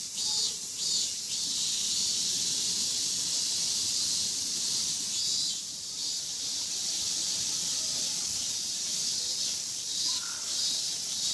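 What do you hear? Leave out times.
A chorus of cicadas gives a steady high hiss.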